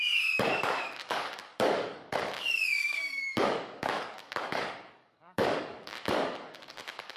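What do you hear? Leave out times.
Fireworks fired shot after shot from the ground.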